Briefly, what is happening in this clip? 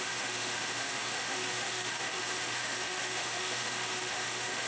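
Metal lathe running steadily through a cut, taking material off a turned steel part: a constant machine hum with a faint steady high whine.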